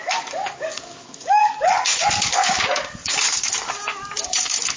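Malinois puppy giving a quick run of short, high-pitched yips while it tugs at a rag, mixed with sharp crackling hits and clicks.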